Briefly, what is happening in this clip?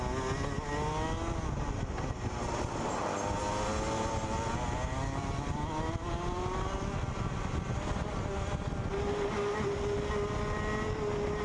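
Rotax Max 125cc two-stroke single-cylinder kart engine at racing speed, its pitch climbing under throttle and dropping off into the corners several times over.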